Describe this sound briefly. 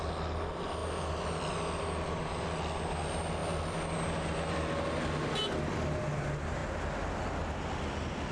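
Diesel farm tractors running as they drive past one after another on a road, their low engine notes rising and falling as each passes.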